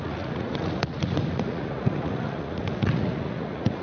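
Aikido breakfalls on tatami mats: irregular sharp slaps and thuds as practitioners from several pairs are thrown and land, a few per second, over a steady low background rumble of the hall.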